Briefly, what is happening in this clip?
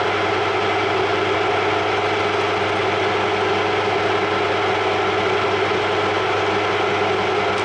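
Harrison M300 lathe's geared headstock running steadily under power, a whine made of several even tones, while a tool takes a turning cut along a bar of scrap metal.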